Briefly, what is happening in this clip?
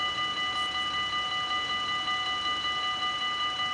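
Level-crossing bells of a Dutch automatic half-barrier crossing (AHOB) ringing steadily while the barriers are down.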